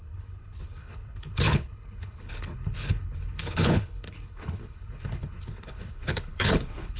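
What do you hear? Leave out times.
A cardboard shipping box being cut open by hand, with a utility knife slicing along the packing tape.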